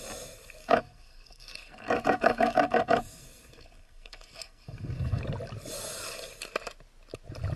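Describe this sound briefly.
Scuba diver breathing through a regulator underwater.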